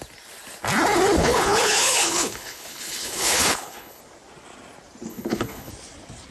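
REI Co-op tent door zipper being unzipped in one long pull of about three seconds, wavering in pitch as the hand moves and stopping abruptly. A short click near the end.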